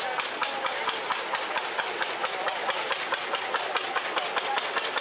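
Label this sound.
tractor engine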